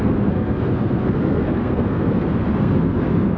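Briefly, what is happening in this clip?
Car driving along a road.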